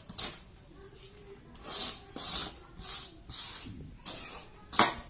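A hand rubbing and scraping oil through dry flour in a stainless steel bowl: dry, hissing strokes at about two a second, with a sharper, louder stroke near the end.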